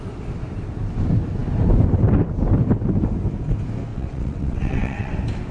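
Wind buffeting the microphone, a rough low rumble that swells about one and a half seconds in, with a few faint knocks around the middle.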